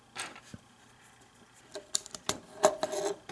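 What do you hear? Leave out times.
Small plastic LEGO bricks clicking and clattering as they are handled and pressed onto a model.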